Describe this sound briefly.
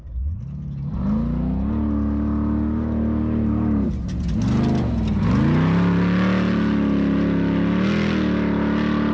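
Off-road desert race vehicle's engine running loud and close, its revs rising and falling again and again as it passes.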